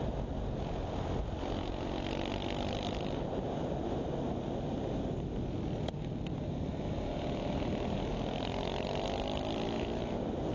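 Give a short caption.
KTM 690 SMC supermoto's single-cylinder four-stroke engine under way, its revs rising and falling again and again through gear changes, mixed with heavy wind rush on the camera microphone.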